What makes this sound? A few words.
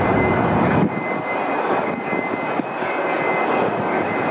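engine noise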